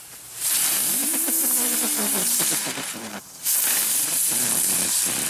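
Two 'dicke Brummer' ground-spinner fireworks going off one after the other. The first starts about half a second in with a loud hiss and a humming tone that rises and then falls; after a brief gap the second starts hissing about three and a half seconds in.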